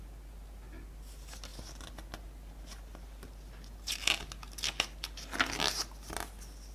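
A CD's paper lyrics booklet being handled and its pages turned: paper rustling and crinkling, faint at first, then a flurry of louder crackles between about three and a half and six and a half seconds in.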